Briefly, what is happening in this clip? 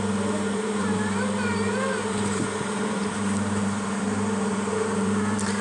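Steady low electrical buzzing hum.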